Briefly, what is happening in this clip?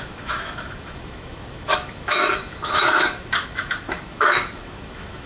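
Metal mounting bracket and housing of a sector antenna clicking, clinking and knocking as they are handled and the bracket is worked.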